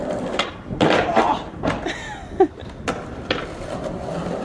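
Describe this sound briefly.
Skateboard on concrete: wheels rolling and several sharp clacks and knocks of the board.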